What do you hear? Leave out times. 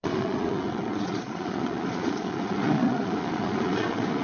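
Steady rushing noise of a large gas stove burner, with light clatter of a ladle and cubed ridge gourd being tipped into a pot.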